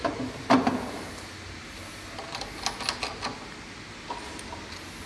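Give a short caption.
Stainless-steel parts of a desktop food encrusting machine knocking and clinking as they are fitted together by hand, in several short bursts of clatter over a low steady background hum.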